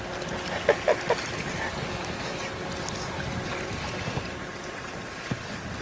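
Steady wind and sea wash, with a few short faint sounds about half a second in.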